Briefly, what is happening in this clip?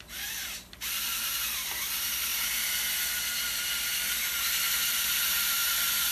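Small electric motors and plastic gears of a remote-controlled Lego Technic tracked skid steer whirring as it drives and turns.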